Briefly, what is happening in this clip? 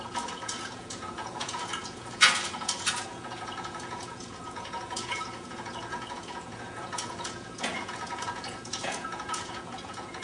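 Dry ice bubbling and sublimating in the stirred water of a glass flask: irregular small pops and gurgles, with a few louder clicks, over a faint steady hum. The bubbling is carbon dioxide gas coming off the dry ice as it dissolves into carbonic acid.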